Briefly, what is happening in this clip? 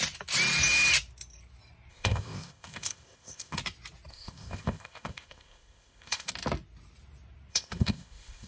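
Cordless impact driver running in several short bursts.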